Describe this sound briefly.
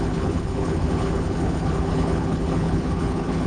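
Diesel engine of an FS D.145 shunting locomotive running with a steady, low drone, heard from inside the driver's cab.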